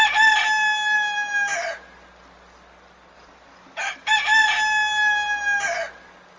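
Rooster crowing twice, each a full cock-a-doodle-doo: a few short opening notes, then one long held note that drops away at the end. The crows start about half a second and about four seconds in.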